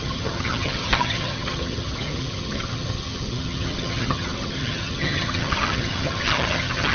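Water splashing and sloshing in an above-ground swimming pool as swimmers move through it, with the splashes a little louder near the end.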